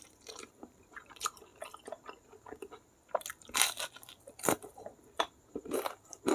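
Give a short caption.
Close-miked mouth sounds of a person eating spicy mutton curry and rice by hand: steady wet chewing broken by many loud, crisp crunches of raw red onion and green chili.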